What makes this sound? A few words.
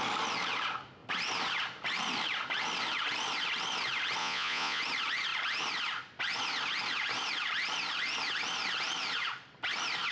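food processor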